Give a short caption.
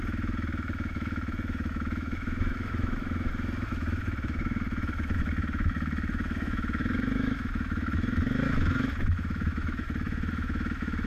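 Dirt bike engine running and revving up and down while riding a rough forest trail, heard from a helmet-mounted camera, with frequent knocks and rattles from the bumps.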